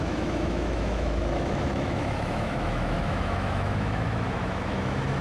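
Cars driving across a railway level crossing: engines running and tyre noise as they pass close by. Two short thumps come near the end, as wheels go over the rails.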